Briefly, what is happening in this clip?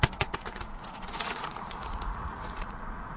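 Crackling and crunching as a plastic-wrapped roll of reflective foil bubble insulation is handled and set down on icy, crusty snow.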